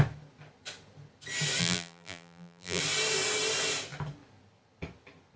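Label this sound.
cordless drill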